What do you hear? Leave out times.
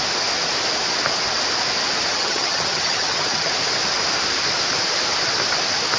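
Shallow creek water running steadily over rocks.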